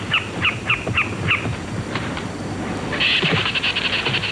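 Squirrel alarm calls at a leopard: a run of sharp chirps, about four a second, each falling in pitch, then after a short pause a rapid high chattering near the end.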